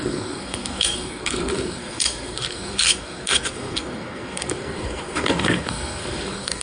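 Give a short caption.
Irregular sharp clicks and small scrapes of a screwdriver prying at steel clips and springs in a carving knife's plastic drive housing.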